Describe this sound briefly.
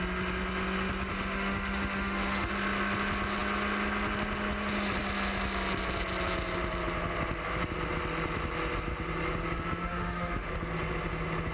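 Sport motorcycle engine running at a steady pace.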